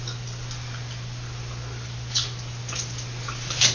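A mouth chewing a Cherry Ripe chocolate bar with a coconut filling: scattered soft wet mouth clicks and smacks, the loudest near the end, over a steady low hum.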